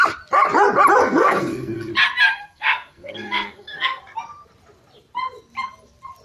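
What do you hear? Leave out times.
Dogs barking over and over in fast runs of short barks.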